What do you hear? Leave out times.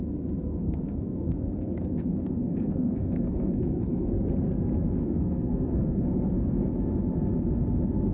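Airbus A320 jet engines spooling up to takeoff thrust, heard from inside the cabin.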